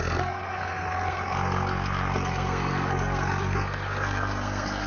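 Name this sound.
engine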